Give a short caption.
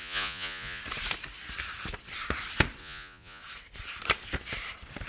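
Pages of a passport being leafed through and handled close to the microphone.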